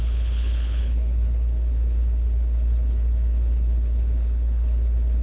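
Hiss of a drag on an e-cigarette, lasting about a second and a half and fading out, over a steady low hum.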